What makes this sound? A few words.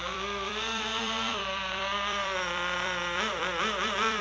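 nitro RC car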